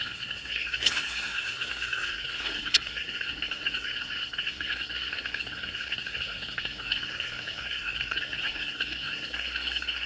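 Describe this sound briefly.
A dense, steady chorus of insects, a fine pulsing trill.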